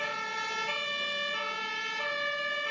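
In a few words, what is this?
siren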